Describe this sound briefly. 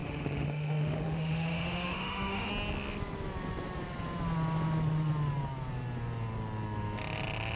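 Two-stroke TaG racing kart engine heard onboard at race pace, its pitch rising as it revs out on the straights and falling back into the corners, over and over.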